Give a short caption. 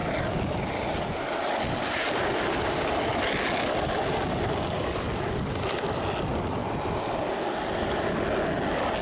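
Skateboard wheels rolling fast on asphalt, with wind rushing over a handheld camcorder's microphone.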